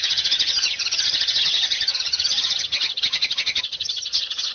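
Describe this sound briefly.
Eurasian tree sparrows chirping in a loud, dense, unbroken chorus.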